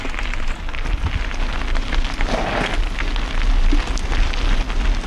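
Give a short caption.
Mountain bike tyres rolling over a loose gravel trail.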